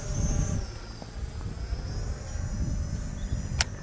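Small quadcopter drone's propellers whining high overhead, the pitch rising and falling as it holds against strong wind, over a low rumble of wind on the microphone. A single sharp click near the end.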